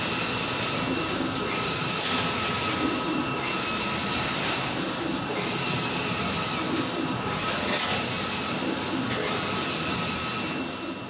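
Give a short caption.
Large-format sublimation inkjet printer running.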